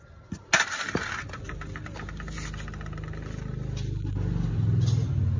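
A machine motor starts with a sharp click and runs with a rapid, even rattle over a low hum, growing louder.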